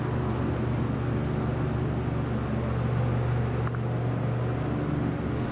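Hydraulic elevator car travelling, a steady low hum throughout with a faint click about four seconds in; the hum's lowest part drops away near the end as the car arrives and the doors begin to open.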